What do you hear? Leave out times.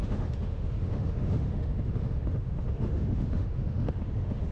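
Wind buffeting the microphone of a moving camera: a loud, steady low rumble.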